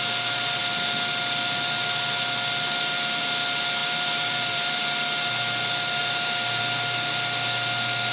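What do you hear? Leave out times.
Table saw running with a steady whine as a drill-spun wooden disc is shaped against its blade into a spherical curve.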